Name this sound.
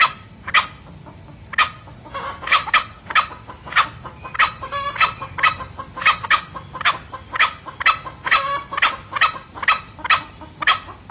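junglefowl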